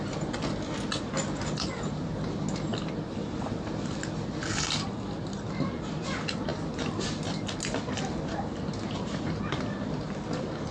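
Two people eating with their hands: faint chewing and scattered small clicks and taps of fingers tearing chapati and picking food off the plates, with a short rasp about four and a half seconds in.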